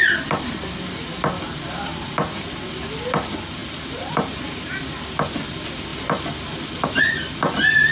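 Kitchen knife slicing through a rolled egg omelette and knocking on a wooden cutting board, one sharp knock about every second. A high, wavering squeal sounds briefly at the start and again near the end.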